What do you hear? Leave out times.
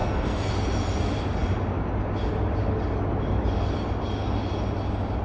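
The last container flat wagons of a freight train roll past on the rails.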